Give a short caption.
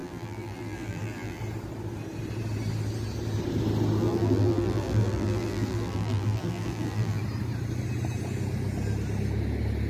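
Motor vehicles driving past on a road.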